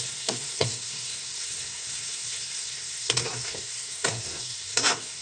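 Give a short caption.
Chopped carrots, beans and peas sizzling as they fry in oil in a metal kadai, with a metal spatula scraping and knocking against the pan in irregular strokes.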